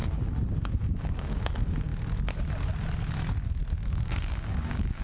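Engines of small demolition derby cars running loud and rough, with several sharp knocks from car-on-car hits.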